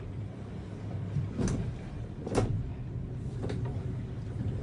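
A boat's motor running steadily at low revs, with three sharp knocks about a second apart, the middle one the loudest.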